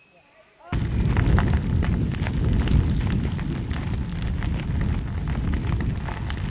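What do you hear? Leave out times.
Wind buffeting the microphone.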